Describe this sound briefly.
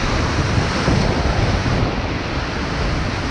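Surf breaking and washing over the rocks of a jetty, a steady rushing wash.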